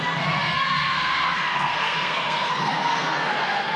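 Spectators and players cheering and yelling at a volleyball point in a large gym, many high voices overlapping, rising just after the start and held throughout.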